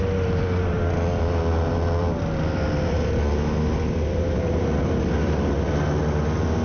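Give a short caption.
Racing kart engine heard from the driver's seat, loud throughout. Its pitch rises under acceleration and falls as the kart slows, again and again through the laps.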